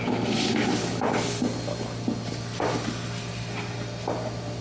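Scattered light taps and clicks of fingers pressing dough down onto a metal baking tray of empada tins, over a steady low hum.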